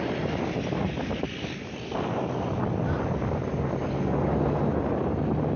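De Havilland Canada Dash 8 turboprop airliner at takeoff power on its takeoff roll: a loud, steady rush of engine and propeller noise, with a low steady propeller hum coming in about two-thirds of the way through.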